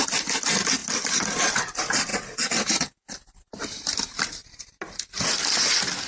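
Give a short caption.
A blade sawing through a cardboard box with quick scraping strokes to cut a hole for a smoke vent tube.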